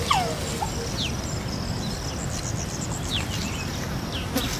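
Outdoor field ambience: insects buzzing and trilling, with a few short falling whistled calls.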